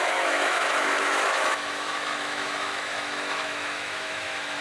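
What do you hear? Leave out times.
Corded jigsaw running and cutting a curve in a pine board, a steady buzzing saw noise.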